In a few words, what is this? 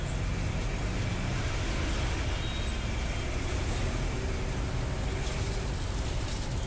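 vehicle horn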